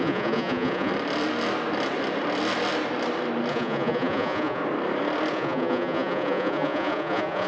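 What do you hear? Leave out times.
Car doing a burnout: the engine is held at high revs while the rear tyre spins on the pavement, giving a loud, steady rush of engine and tyre noise.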